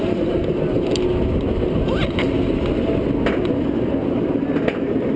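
Roller coaster train climbing its chain lift hill: a steady low rumble from the lift with a few sharp clicks at uneven spacing.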